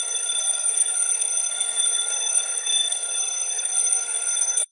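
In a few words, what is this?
alarm clock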